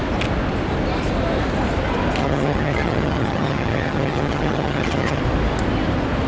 Soundscapes > Urban
AMB Barcelona, Spain busy street, tourist, traffic LR
Barcelona, busy square with tourists, locals and traffic. You can hear someone taking a picture near by and a dove flying away
ambience, barcelona, birds, cars, city, doves, field-recording, people, square, street, traffic